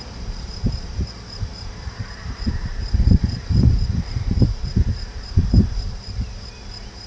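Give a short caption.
Insects chirping in a steady, high, pulsing trill, with irregular low rumbles of wind on the microphone.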